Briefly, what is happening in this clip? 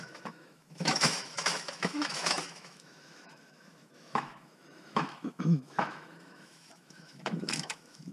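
Scrap metal being handled and loaded: a run of irregular clanks, knocks and rattles.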